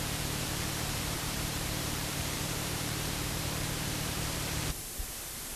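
Loud steady hiss of static from a blank stretch of videotape, with a low hum under it that cuts out about five seconds in, leaving a thinner hiss.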